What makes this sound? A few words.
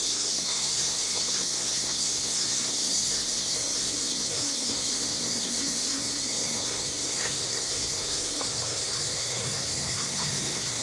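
cicada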